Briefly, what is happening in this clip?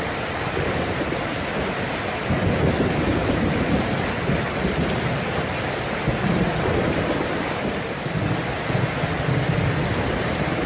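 Heavy rain pouring down in a steady hiss.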